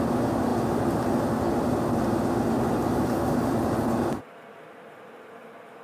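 A steady droning rush of noise with a low hum that cuts off abruptly about four seconds in, leaving only faint room tone.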